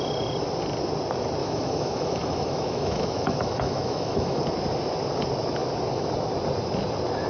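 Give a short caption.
Night ambience of pulsed chirping trills from night creatures, with a knife making a few sharp taps against a wooden cutting board as chillies are sliced.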